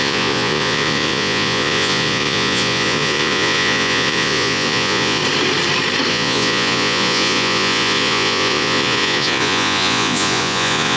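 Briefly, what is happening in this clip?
Tractor engine running steadily as it pulls a loaded trailer through a river ford, with a few sharp knocks and clatters.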